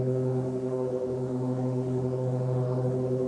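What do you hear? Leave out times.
A steady, unchanging drone: one low pitched tone with a stack of evenly spaced overtones, held without a break.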